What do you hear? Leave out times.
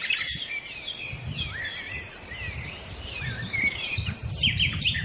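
Many birds chirping and calling at once, a dense run of short chirps and trills. A low rumble comes and goes underneath.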